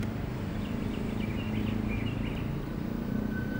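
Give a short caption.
Outdoor ambience: a steady low rumble.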